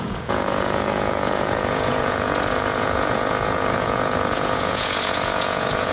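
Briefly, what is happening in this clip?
Keene G-Force impact mill running as a rock crusher.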